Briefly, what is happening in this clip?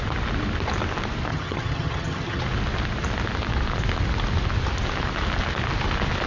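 Steady rain with many sharp individual drops tapping on an umbrella overhead, and a low rumble of wind underneath.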